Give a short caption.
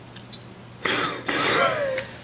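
Handling clicks and short rustles.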